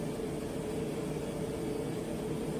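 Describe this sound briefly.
High-pressure gas wok burner running steadily under a wok of boiling water, with occasional light clinks of the metal ladle against the wok.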